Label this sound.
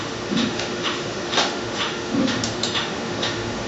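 clicks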